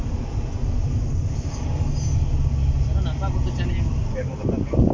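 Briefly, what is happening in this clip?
Cabin noise of a Toyota car on the move: a steady low engine and road drone.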